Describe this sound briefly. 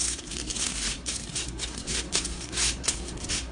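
Hands pressing and patting dough flat on a floured sheet of aluminium foil, the foil crinkling and rustling in quick, irregular crackles.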